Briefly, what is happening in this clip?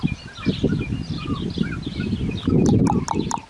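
Birds chirping in the background.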